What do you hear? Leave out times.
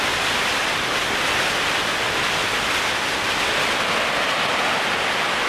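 Merced River whitewater rushing steadily through a narrow granite chute, a dense, even roar of water.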